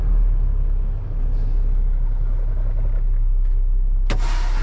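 Semi truck's diesel engine idling with a low rumble inside the cab. About four seconds in, the dash parking-brake valve is pulled and a sharp burst of air hisses out as the spring brakes set.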